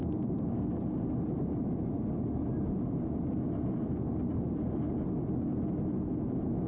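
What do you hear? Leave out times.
Cabin noise of a jet airliner climbing after takeoff: a loud, steady rush of engines and airflow.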